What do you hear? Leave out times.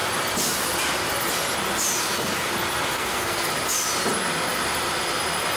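Lotus-leaf pancake-making machine running.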